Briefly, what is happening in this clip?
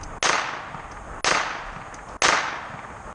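Five shots from a .22 semi-automatic pistol.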